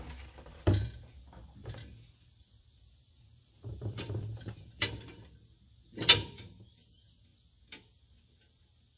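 Irregular hollow knocks and bumps of an empty plastic barrel shifting against the steel tumbler frame, with a cluster of bumps about four seconds in and the loudest sharp knock about six seconds in. The barrel sits loose in its cradle, not yet padded.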